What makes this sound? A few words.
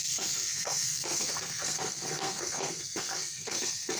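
frying pan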